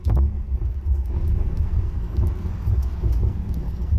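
A small plastic-wrapped cardboard box handled in the hands, giving light scattered clicks and rustles, over a steady low rumble.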